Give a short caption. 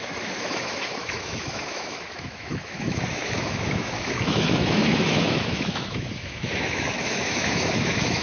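Water washing and splashing along a sailboat's hull, with wind buffeting the microphone. It is a steady rush that swells louder several times.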